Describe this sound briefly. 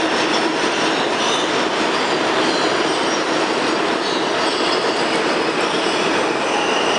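Subway trains running through an underground station.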